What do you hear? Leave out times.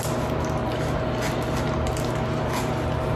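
A person eating quietly: faint chewing and a few small clicks from handling food, over a steady electrical hum.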